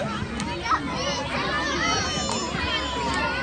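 Children's voices at play: several high-pitched voices calling and chattering at once, with no clear words.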